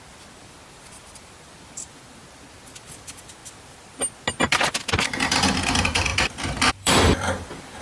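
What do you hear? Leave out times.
Steel tools working a steel block.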